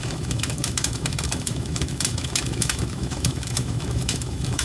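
Wood fire crackling in a Solo Stove Bonfire smokeless fire pit: irregular sharp pops and snaps, several a second, over a low steady rush of the flames.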